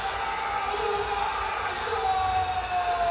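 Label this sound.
siren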